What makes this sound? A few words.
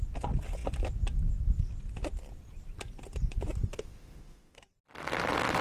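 rain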